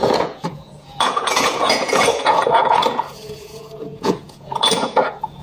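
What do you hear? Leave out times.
Dishes being hand-washed in a stainless steel sink: plates and cutlery clatter and a sponge scrubs in irregular bursts.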